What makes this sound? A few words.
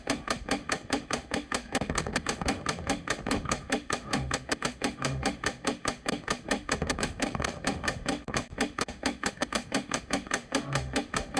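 knocking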